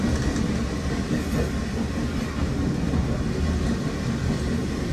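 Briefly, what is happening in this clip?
Railway carriage running along the track, heard from inside the coach: a steady rumble of the wheels on the rails.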